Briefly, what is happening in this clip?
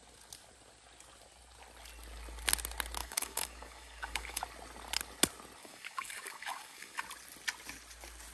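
Shallow stream trickling faintly.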